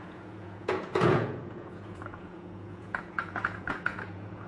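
Microwave oven door shut with a knock about a second in, then a quick run of clicks from its keypad buttons being pressed about three seconds in.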